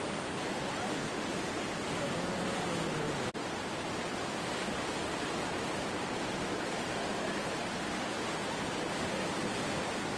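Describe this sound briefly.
Whitewater river rapids rushing, a steady loud wash of moving water.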